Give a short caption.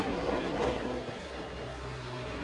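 Passenger cars of a steam-hauled excursion train rolling past at track speed, a steady rumble of steel wheels on rail with repeated clicks over the rail joints.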